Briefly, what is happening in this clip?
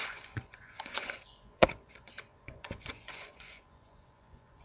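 Computer keyboard typing: short runs of key clicks in four or so groups, with pauses between them.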